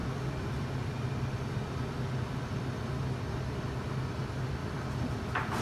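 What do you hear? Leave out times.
Gas-fired deck oven running with its burner lit: a steady hum and rush.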